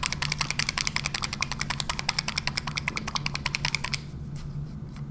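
Rapid, evenly spaced clicking, about nine clicks a second, which stops about three-quarters of the way through.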